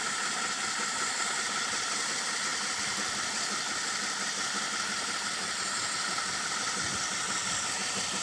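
Electric diamond core drill on a rig stand running steadily under load as its wet core bit grinds down into concrete: a steady high whine over a hissing grind that stays even throughout.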